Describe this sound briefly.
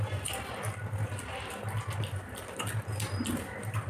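Eating by hand: wet squelching of fingers mixing rice and curry on plastic plates, with scattered small clicks and mouth sounds of chewing.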